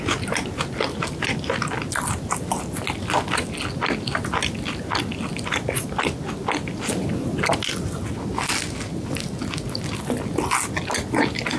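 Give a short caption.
Close-miked eating of a croffle (croissant-dough waffle): crunchy bites into the crisp pastry and chewing, heard as many small, irregular crackles.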